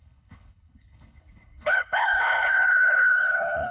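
Rooster crowing once, loud: a brief opening note, then a long held cry of about two seconds that bends down in pitch as it cuts off.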